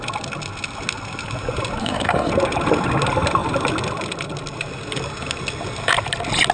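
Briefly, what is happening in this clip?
Underwater sound heard through a camera housing: muffled water noise and gurgling bubbles from scuba divers' exhalations.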